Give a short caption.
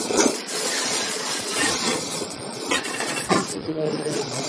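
Wet cow-dung, soil and water plaster being smeared by hand over an earthen floor in sweeping strokes: a rough, continuous rubbing and scraping.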